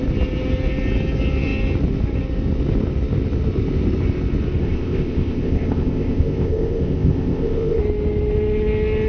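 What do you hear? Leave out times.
Motorcycle engine pulling hard at speed with heavy wind rush on the microphone.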